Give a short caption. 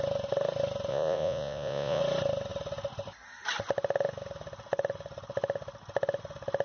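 Motorcycle engine running with an empty aluminium drink can tied over the exhaust outlet, giving a buzzing tone that pulses with the engine's firing.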